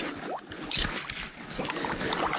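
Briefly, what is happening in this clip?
A hooked fish thrashing and splashing at the water's surface close to shore as it is played toward a landing net.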